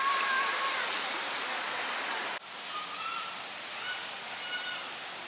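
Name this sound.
water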